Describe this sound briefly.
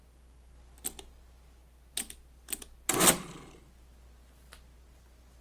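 Friden STW10 electromechanical calculator being operated.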